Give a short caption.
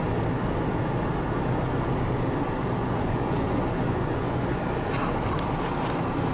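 A vehicle's engine running steadily at low speed, heard from inside the cabin, with the voices of people around it.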